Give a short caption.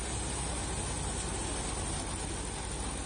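Tractor engine running steadily while it drives a tractor-mounted wheat harvester at work, the engine's low hum mixed with the constant high hiss of the threshing and cutting machinery.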